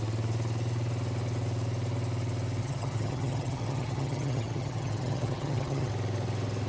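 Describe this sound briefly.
Quad bike engine running steadily at a slow, even pace, a constant low hum with no revving.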